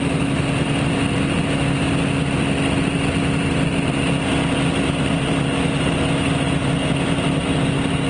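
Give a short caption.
Weight-shift microlight trike's engine and propeller running steadily on the ground while warming up, heard close to the microphone as a constant, even drone.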